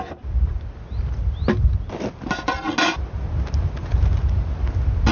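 Metal camp cookware and stove parts handled: a lid set down on a pan, then a string of clinks and knocks, with a low wind rumble on the microphone.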